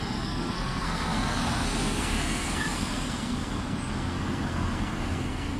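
Street traffic: motor vehicles passing close by, a steady rumble of engines and tyres that swells slightly as one goes past, then cuts off abruptly at the end.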